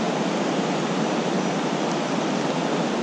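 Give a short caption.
Steady rush of fast-flowing creek water running through a riffle around the wading angler.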